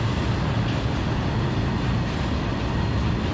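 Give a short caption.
Electric freight locomotive approaching and passing close by.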